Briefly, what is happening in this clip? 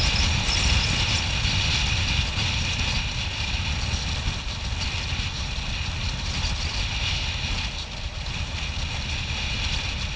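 Motor scooter riding at expressway speed: its engine and tyre noise mixed with a heavy wind rumble on the action camera's microphone.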